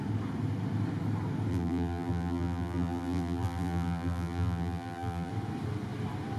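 Steady low background rumble with no distinct events, and a faint thin steady tone coming in near the end.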